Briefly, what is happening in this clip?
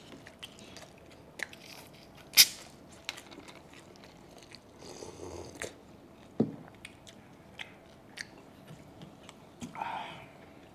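Close-up chewing and crunching of crispy fried pork belly (lechon kawali), with scattered sharp crunches.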